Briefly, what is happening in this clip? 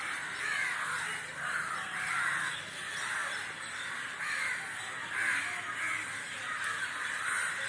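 A flock of crows cawing together, many calls overlapping in a continuous din.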